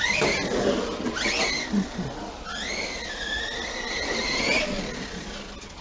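Brushless electric motor of a Remo Hobby Dinosaurs Master 5 RC monster truck running on 3S, whining and rising and falling in pitch as the truck speeds up and slows. A sharp knock comes just under half a second in, with a shorter one about one and a half seconds in.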